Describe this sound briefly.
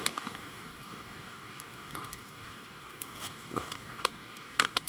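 Wood campfire crackling, with scattered sharp pops over a steady soft hiss.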